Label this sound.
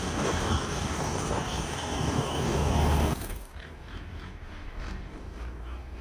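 truck engine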